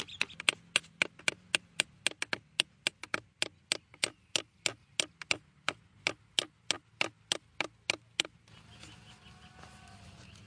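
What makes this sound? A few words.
hammer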